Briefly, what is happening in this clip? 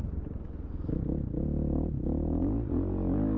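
KTM 500 EXC's single-cylinder four-stroke engine being ridden hard around a dirt track, heard close from the rider. Its pitch climbs and drops again and again as the throttle is opened and closed and the gears are changed.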